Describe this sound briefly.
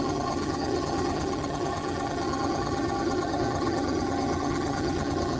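Accordion reeds holding a dense, sustained cluster chord, with a fast, even rattling flutter running through the tones.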